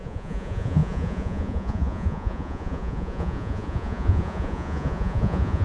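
City bus engine running, a steady low rumble that grows a little louder about a second in, with a few small knocks over it.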